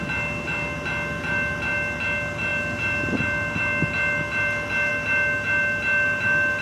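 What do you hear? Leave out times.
Railroad grade-crossing warning bell ringing in an even, repeating pulse, over the low rumble of an approaching diesel freight train.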